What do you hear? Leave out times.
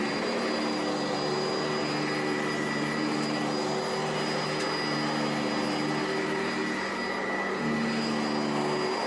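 Sanitaire SC679J upright vacuum cleaner running continuously while being pushed back and forth over the floor. It makes a steady motor hum with a high whine, and the pitch shifts slightly from stroke to stroke.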